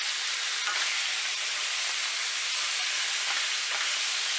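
Goat meat cubes sizzling with a steady hiss as they sear in hot sunflower oil and curry powder in a stainless steel pan, stirred with a wooden spoon, with a few faint scrapes.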